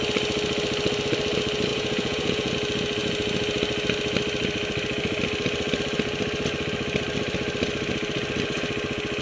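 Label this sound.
motorcycle engine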